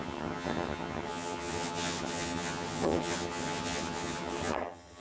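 Cloth rag rubbing in repeated wiping strokes, cleaning spilled linseed oil off a metal oil can. There is a light knock about two and a half seconds in and a sharper click near the end.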